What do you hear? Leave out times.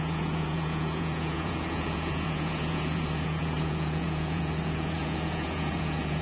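Komatsu D68ESS bulldozer's diesel engine running steadily with a low, even hum as the dozer works.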